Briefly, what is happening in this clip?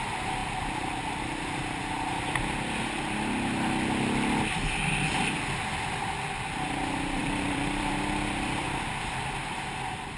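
KTM 525 EXC enduro bike's single-cylinder four-stroke engine running under way, its note stepping up and down with throttle and gear changes, heard from a helmet camera.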